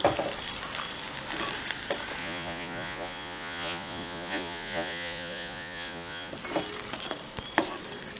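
Hot sesame oil sizzling in a kadai as the last fried brinjal slices are scooped out, with scattered clicks of the metal ladle knocking against the pan and bowl.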